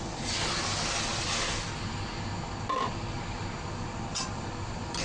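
Chilli broth of pounded paste and water heating in a wok as it comes to the boil: a hissing bubbling swells for about a second and a half, then three sharp clinks of kitchenware, the loudest about two and a half seconds in.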